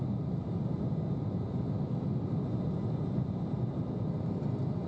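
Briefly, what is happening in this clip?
Cabin noise of an Embraer E170 at takeoff thrust through the takeoff roll and climb-out.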